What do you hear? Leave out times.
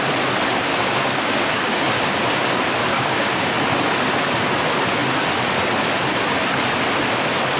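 Steady rush of running water, such as a stream flowing over rocks, even and unbroken throughout.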